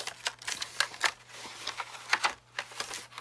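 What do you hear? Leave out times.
Unboxing handling noise.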